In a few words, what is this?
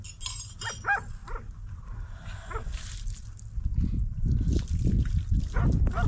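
animal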